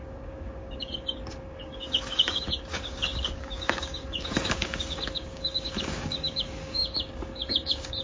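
Young chicks peeping: short high chirps, several a second, starting about a second in and coming thicker toward the end, over a faint steady hum.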